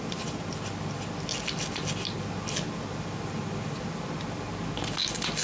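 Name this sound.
lip gloss tube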